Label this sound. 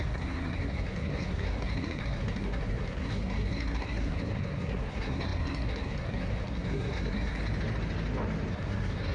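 diesel engine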